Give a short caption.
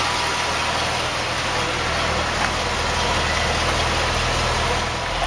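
Steady low rumble and hiss of outdoor background noise.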